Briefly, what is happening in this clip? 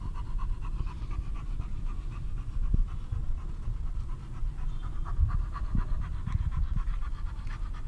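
A large Bully Gultair dog panting steadily and heavily close to the microphone.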